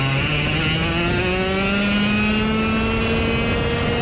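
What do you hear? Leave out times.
Race car engine running at racing speed around an oval.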